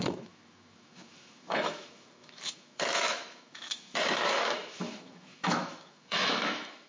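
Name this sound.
bolts and washers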